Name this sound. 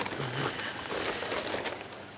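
paper sack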